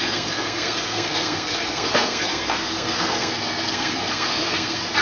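Steady rush and trickle of aquarium water circulating and bubbling, with a couple of small taps.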